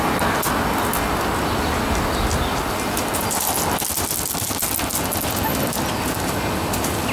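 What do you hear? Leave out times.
Miniature labradoodle puppies whimpering.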